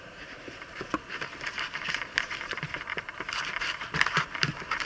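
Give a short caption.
Thick, sticky slime being stirred with a wooden stick in a plastic bowl, as glitter is worked in.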